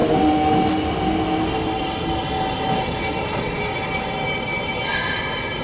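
Toei 5300 series electric commuter train braking as it pulls into a station. The traction motors whine, falling in pitch as it slows, over wheel rumble and a high squeal from the wheels and brakes, with a brief sharper squeal about four and a half seconds in.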